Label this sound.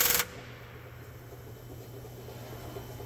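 impact wrench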